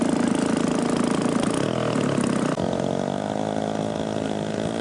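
Engine of a large radio-controlled model airplane running with its propeller turning, a rough, rattly sound at first that changes about halfway through to a smoother, steady hum as the plane moves off along the grass runway. Near the end the pitch starts to rise as the throttle is opened.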